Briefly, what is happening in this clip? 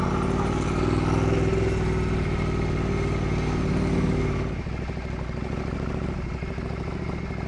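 Ducati Multistrada 1200S V-twin engine running under way, heard from on board.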